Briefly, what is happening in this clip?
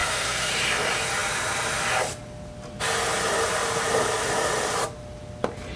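Airbrush spraying paint.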